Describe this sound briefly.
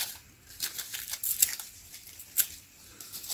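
Pleated paper filter media of a cut-open Bosch oil filter rustling and tearing faintly as it is pulled away from the perforated metal center tube.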